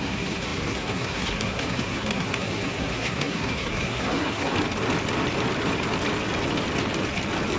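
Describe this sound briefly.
Motor-driven buffing wheel running steadily with a constant low hum, its spinning disc rubbing against a turned wooden mortar as it is polished.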